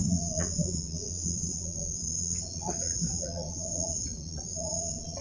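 A few faint clicks as pliers squeeze a metal clamp tight onto a motorcycle's ground cable, over a steady high chirring of insects.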